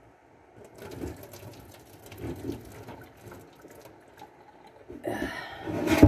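Hot water pouring from a pot of boiled potatoes into the sink past a lid held ajar, with the lid clattering against the pot's rim. Near the end comes a louder gush and a sharp clank.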